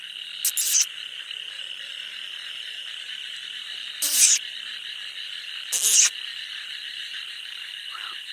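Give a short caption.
Night chorus of frogs in a wet paddy field.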